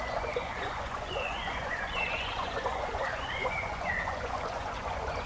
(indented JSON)
{
  "title": "Hinterweidling, Weidlingbach - alluvial forest with small stream and birds",
  "date": "2012-06-08 14:00:00",
  "description": "alluvial forest(softwood) with small stream and forest birds singing. Zoom H1 (XY stereo) in DIY blimp type fluffy windshield.",
  "latitude": "48.27",
  "longitude": "16.27",
  "altitude": "252",
  "timezone": "Europe/Vienna"
}